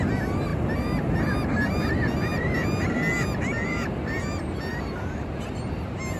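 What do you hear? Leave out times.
Gulls calling.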